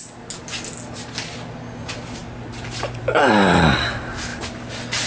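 A small 3D-printed tough-resin toy axe thrown hard onto a tiled floor: a sharp crack of impact at the very start, then a few light clicks as it bounces and clatters to rest. About three seconds in, a loud short cry falls steeply in pitch.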